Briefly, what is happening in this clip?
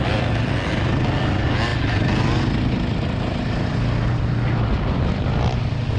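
ATV engine running under throttle while riding, heard up close from the machine, its note shifting a little as the throttle changes.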